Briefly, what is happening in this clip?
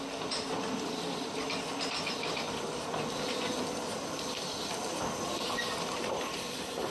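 Narrow-gauge steam tank locomotive moving slowly, with a steady hiss of steam and several high wavering wheel squeals from the track.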